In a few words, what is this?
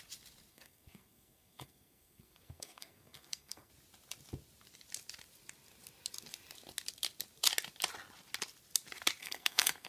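wax paper wrapper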